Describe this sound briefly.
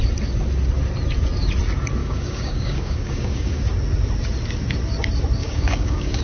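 White Jindo puppies moving about in grass and straw around a water basin.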